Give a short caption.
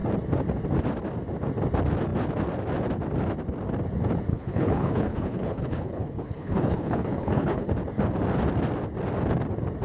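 Passenger train coach running along the track, heard from an open door: a steady rumble and rattle of wheels on rail, with wind buffeting the microphone.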